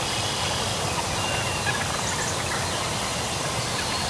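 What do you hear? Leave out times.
Wild turkey toms gobbling faintly.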